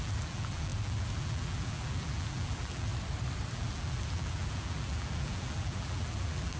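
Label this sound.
rain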